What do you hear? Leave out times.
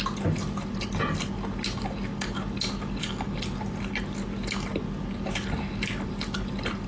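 Close-up eating sounds of a person biting and chewing whole octopus tentacles in spicy sauce: many short wet clicks from the mouth.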